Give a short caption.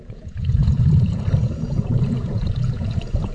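Scuba diver breathing underwater: loud surges of low rumbling exhaust bubbles from the regulator.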